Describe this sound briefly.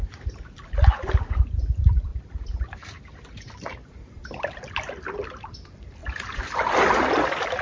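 Legs wading through knee-deep swamp water, sloshing and splashing in swells with each stride.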